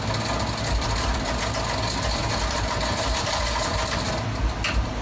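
Oktober can seamer running, its motor spinning a beer can while the roller is worked against the lid to roll the seam: a steady motor hum with rapid ticking, which stops shortly before the end.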